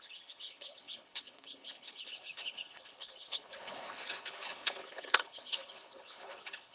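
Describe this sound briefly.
Small birds feeding on seed scattered on gravel, chirping faintly now and then among many light clicks and ticks.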